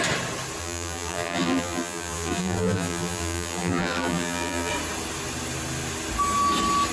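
Stand-up electric forklift lifting a steel loading-dock plate on its forks: a steady motor hum with scraping and clanking of the steel plate, the loudest clank about four seconds in. A short beep near the end.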